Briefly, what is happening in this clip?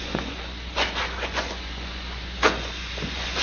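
Steady hiss of workshop room tone with a faint hum, broken by scattered light knocks and clicks.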